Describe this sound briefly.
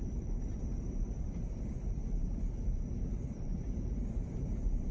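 Steady low engine and tyre rumble heard from inside the cabin of a Land Rover Discovery driving along a wet single-track road.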